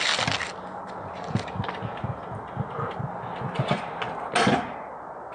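Stunt scooter on pavement: a sharp clack and a short scrape at the start, soft wheel knocks as it rolls, then one loud clack with a brief ring about two-thirds through as the scooter comes down hard on the concrete after a double tail whip attempt.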